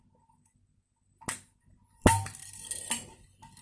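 Metal scissors snipping the crinkled shrink-wrapped plastic around a steel thermos flask: a click about one and a half seconds in, then a sharp snip a little after two seconds followed by about a second of plastic crackling, and another click near three seconds.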